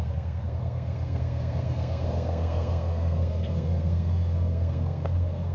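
An engine idling steadily, a low, even drone with a fine pulsing throb.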